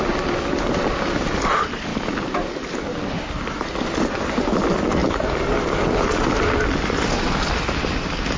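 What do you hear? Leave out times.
Electric mountain bike riding along a dirt forest trail: wind buffets the camera microphone over steady tyre rumble on the dirt, with sharp knocks and rattles from the bike over bumps several times.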